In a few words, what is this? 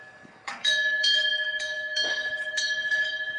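wind bell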